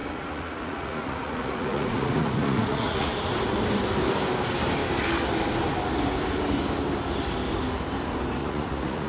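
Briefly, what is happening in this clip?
JR Kyushu 103 series 1500 electric train pulling into the platform and braking. Its motor and gear whine falls steadily in pitch as it slows over a steady rumble.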